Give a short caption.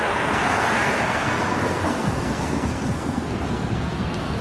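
Road traffic noise.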